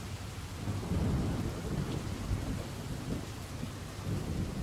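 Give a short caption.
Steady rain hissing.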